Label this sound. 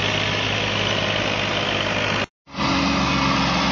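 tractor engine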